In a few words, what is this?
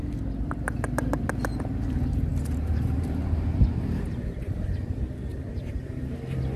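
vehicle engine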